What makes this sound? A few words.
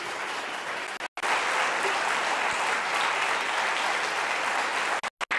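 audience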